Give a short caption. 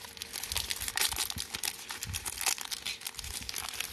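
Foil wrapper of a Magic.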